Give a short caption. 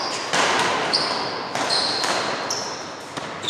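Badminton rally.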